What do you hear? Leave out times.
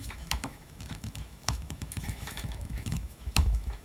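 Scattered light clicks and taps of a handheld phone camera being handled and repositioned.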